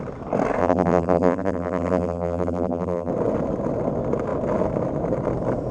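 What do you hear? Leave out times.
Skateboard wheels rolling over stone pavers.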